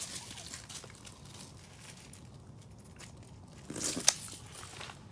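Crunching and rustling of packed snow and slush as a small sturgeon is pushed over the snow and down an ice-fishing hole. About three and a half seconds in comes a louder burst of crunching with a sharp knock.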